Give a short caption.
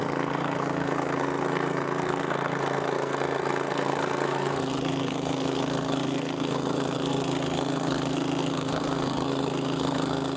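Small engine of a wildfire skid unit's fire pump running steadily under load while the nozzle sprays water.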